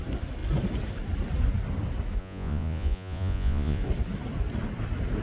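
Wind buffeting the microphone in uneven gusts: a heavy low rumble with a lighter hiss above it.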